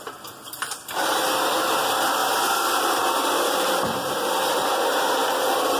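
A Brush Pro 10-inch carpet brush machine agitating carpet. It comes on suddenly about a second in, then runs with a loud, steady whirr.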